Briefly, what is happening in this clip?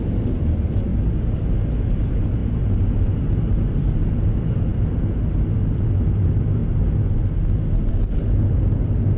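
Steady low rumble of a car's engine and tyres heard inside the cabin while driving.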